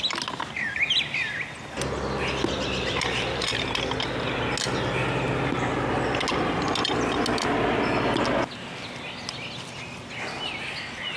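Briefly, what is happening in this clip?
Pipe wrenches and a threaded metal pipe fitting clicking and scraping as the fitting is worked loose and unscrewed, with birds chirping.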